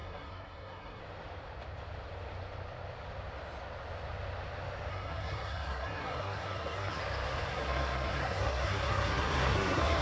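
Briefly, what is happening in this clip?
Two JR Freight DD51 diesel-hydraulic locomotives working together, their V12 diesel engines running with a low rumble that grows steadily louder as the freight train approaches.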